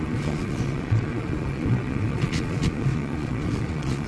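Kitchen knife cutting a peeled onion into quarters on a wooden cutting board: faint crisp cuts, with two short sharp scrapes about two and a half seconds in, over a low steady background hum.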